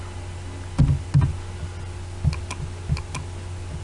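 Computer mouse clicks and light desk knocks while a user works, a few isolated clicks followed by a quicker run of sharper clicks about two and a half seconds in, over a steady low electrical hum.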